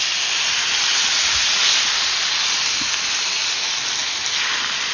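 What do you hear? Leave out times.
Marinated pork belly and squid in red chili sauce sizzling loudly as they hit a hot steel griddle plate, with tongs clicking on the plate.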